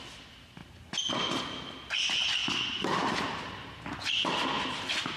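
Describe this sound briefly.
Tennis rally on an indoor hard court.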